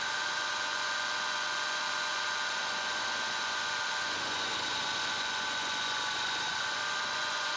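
Hurricane 550 radio-controlled helicopter in flight, heard close up from its onboard camera: a loud, steady high-pitched whine of motor and rotor over a rushing noise. The pitch shifts slightly about four and a half seconds in.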